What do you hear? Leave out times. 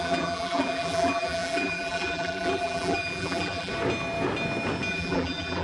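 Narrow-gauge steam locomotive (D&RGW K-36 No. 487) hissing steam with steady whistling tones.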